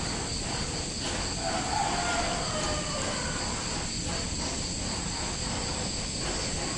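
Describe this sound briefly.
A steady, high-pitched chorus of insects trilling without a break, over low steady outdoor background noise.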